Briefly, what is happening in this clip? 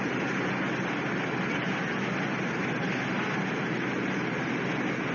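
Steady drone of a car ferry's engines under a constant rushing noise on the open deck, unbroken and even in level.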